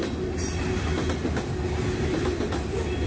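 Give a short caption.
Freight train rolling past at steady speed, its wheels clicking over the rail joints over a continuous rumble and a steady hum.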